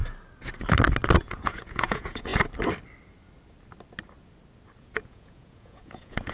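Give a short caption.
Handling noise from an action camera being picked up and moved.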